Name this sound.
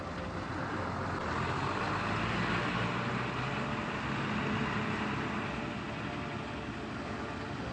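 truck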